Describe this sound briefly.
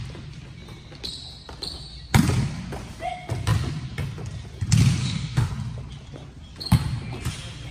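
Volleyball being struck and bouncing on a tiled gym court: a dozen or more sharp smacks at irregular intervals, echoing in the large hall.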